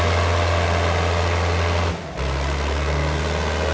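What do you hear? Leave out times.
Tractor diesel engines running hard under load in a tochan tractor tug-of-war pull: a loud, steady, deep drone.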